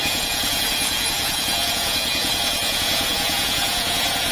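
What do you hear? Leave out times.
Engine-driven mobile band sawmill running steadily, its band blade ripping lengthwise through a hard acacia log.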